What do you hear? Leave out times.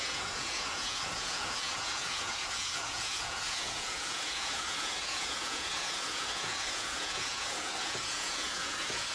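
Garden hose spray nozzle spraying water steadily into an air conditioner's condenser coil, rinsing dirt out of the coil fins.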